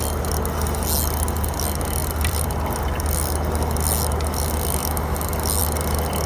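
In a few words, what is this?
fishing reel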